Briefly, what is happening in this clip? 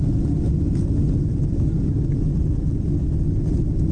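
Boeing 777-200LR's GE90 turbofan engines at takeoff thrust, heard from inside the cabin over the wing: a loud, steady deep rumble as the airliner lifts off and climbs away.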